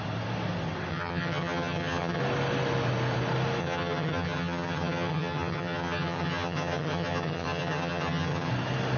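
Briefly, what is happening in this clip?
Toyota Hilux pickup's engine held at high revs.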